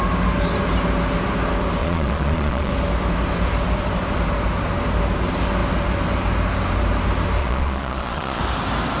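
Steady low engine rumble from a passing container ship and the harbor tug working at its bow, with a faint steady hum running through it.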